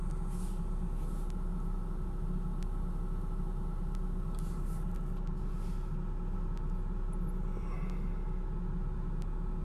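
Steady low machine rumble with a faint constant hum over it, and a few faint clicks.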